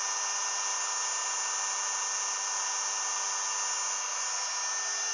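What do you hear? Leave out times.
Electric motor-generator rotor of a Regenerative Acceleration Generator rig spinning up from standstill.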